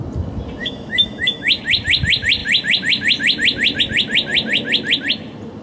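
Northern cardinal singing: a few spaced rising notes, then a fast, even series of about twenty rising notes, about five a second, stopping about a second before the end.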